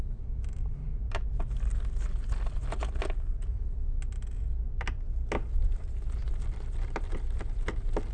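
Scattered light clicks and taps of small screws and gloved fingers on a laptop's bottom cover, irregular and a second or so apart, over a steady low hum.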